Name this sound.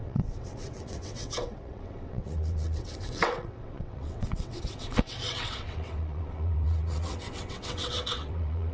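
knife chopping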